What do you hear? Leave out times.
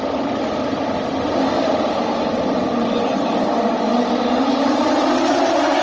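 A pack of Moto2 racing motorcycles with Triumph 765 cc three-cylinder engines accelerating off the grid at a race start. Their engine notes blend into one dense sound that rises steadily in pitch and grows louder as the bikes come down the straight.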